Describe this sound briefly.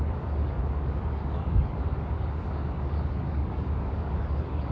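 Wind rumbling steadily on the microphone at the lakeside, a low buffeting roar with a few faint ticks.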